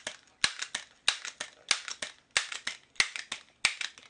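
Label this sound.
pellet pistol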